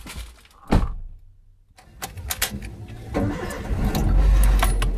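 Getting into a car and starting it: a door shuts with a thunk about half a second in, keys rattle, then the engine starts about three seconds in and runs, loudest near the end as it settles toward idle.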